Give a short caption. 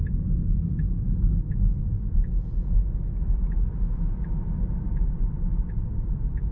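Road and tyre rumble inside the cabin of a Tesla Model 3, an electric car with no engine note, while driving.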